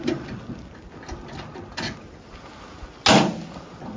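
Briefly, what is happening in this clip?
Scattered wooden knocks as firewood is handled and stacked.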